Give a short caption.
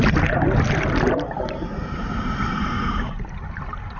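A scuba diver breathing through a regulator underwater.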